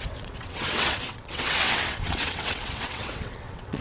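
Clear plastic wrap crinkling as hands pull it off a cardboard presentation box, with two louder rustling stretches about one and two seconds in.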